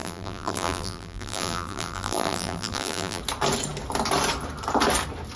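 Footsteps crunching on gritty debris over a concrete floor, in a steady walking rhythm that grows clearer and louder about halfway through.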